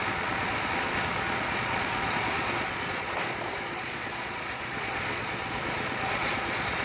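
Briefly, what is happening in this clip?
Engine-driven circular sawmill ripping coconut wood into long strips.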